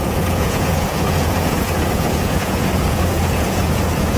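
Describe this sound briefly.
Kubota DC105X combine harvester running steadily while harvesting rice: its diesel engine and threshing machinery make a constant loud low hum with a thin steady tone over it.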